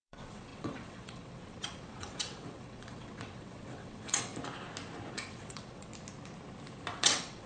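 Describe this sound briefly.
Plastic Lego bricks being handled and pressed together over a wooden table: faint rustle with scattered light clicks and a few sharper ones.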